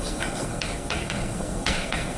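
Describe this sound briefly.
Chalk writing on a blackboard: a string of about nine sharp taps and short strokes, coming in small groups as each letter is formed.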